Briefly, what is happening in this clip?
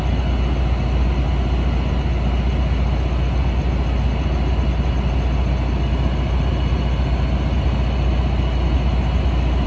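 Siemens Charger SC-44 diesel-electric locomotive standing at a platform with its engine idling: a steady low hum with engine tones.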